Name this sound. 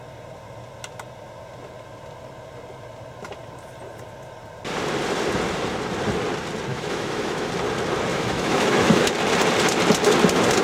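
siren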